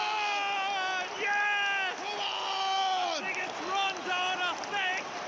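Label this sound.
crowd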